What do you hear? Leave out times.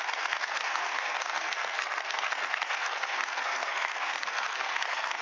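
A full football stadium crowd applauding, a steady dense roar of clapping that does not let up: an ovation for a player leaving the pitch.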